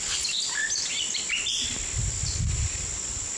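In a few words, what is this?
wind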